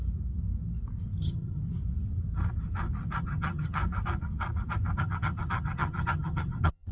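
Pilot Falcon fountain pen's soft italic-ground nib scratching on paper in quick back-and-forth strokes, about five a second, from about two seconds in; the pen is running dry of ink. The sound stops abruptly near the end.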